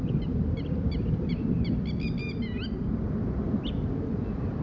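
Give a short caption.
Birds calling over a steady low rumble of wind.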